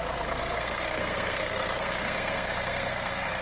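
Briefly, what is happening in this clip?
Takeuchi mini excavator's diesel engine running steadily while the operator works the boom and bucket.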